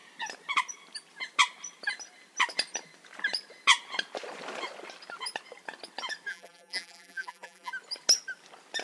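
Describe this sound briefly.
Eurasian coots giving their fight calls: a dense, irregular run of short, sharp calls, several birds overlapping.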